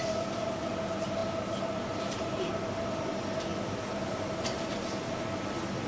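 Steady background hiss with a constant hum and a faint whine running through it, and a few faint clicks.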